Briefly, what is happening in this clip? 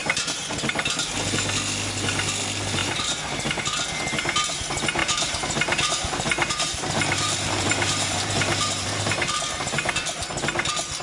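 High-speed screw packing machine running: a dense, steady metallic clinking and rattling of screws being fed through it.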